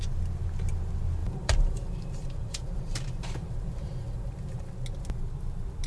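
Scattered sharp clicks and small metal taps from hands working a wire and a crimping tool at a negative bus bar. Under them runs a steady low hum.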